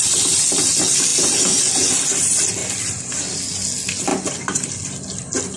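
A wet onion and spice-paste masala sizzling on a low flame in a metal pot while a wooden spatula stirs it, with scattered clicks and scrapes of the spatula against the pot. The sizzle weakens about halfway through.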